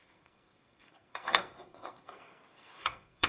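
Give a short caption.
Metal-on-metal clinks and knocks from a screwdriver prying worn seals out of a vehicle's axle bearing flange, the flange knocking against a steel bench vise. They come in several short bunches with pauses between.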